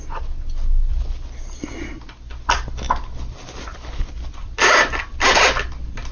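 Scraping and rubbing of a Singer 401A sewing machine's handwheel (clutch wheel) being twisted and worked off its main shaft by hand: a few faint short scrapes, then two louder, longer rasps about four and a half seconds in and a sharp one near the end.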